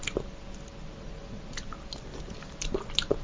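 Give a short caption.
Close-miked wet mouth sounds, lip smacks and small clicks, as jajangmyeon is tasted off a chopstick, scattered irregularly.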